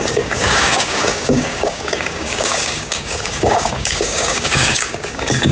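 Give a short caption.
Close-miked eating sounds: chewing and wet mouth clicks on a soft cream-filled pastry and a snow skin mochi filled with mango and cream.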